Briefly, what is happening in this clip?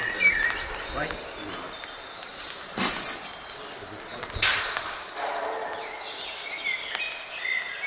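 Birds singing faintly in the trees, many short chirps and trills from several birds.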